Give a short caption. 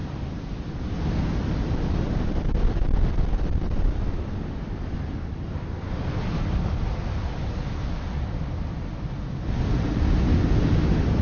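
Ocean surf: waves breaking and washing up the beach in about three swells.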